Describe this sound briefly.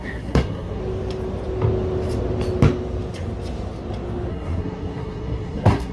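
A basketball's sharp knocks as it bounces on concrete and strikes the backboard and rim during shooting.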